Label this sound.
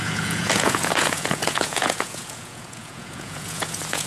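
tree roots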